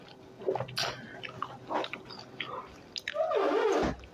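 Close-miked eating sounds of dahi puri: chewing with scattered sharp clicks and crackles as a crisp puri shell is dipped and scooped through thick curd, and a longer wet squish near the end.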